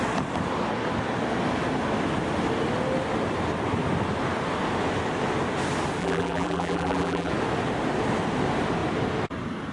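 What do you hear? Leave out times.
Steady road traffic noise from cars and a bus passing along a city street.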